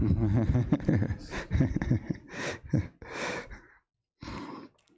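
A man's low, unclear voice close to a microphone, then three or four breathy sighs and exhalations into the mic. There is a short gap, then a brief rustle.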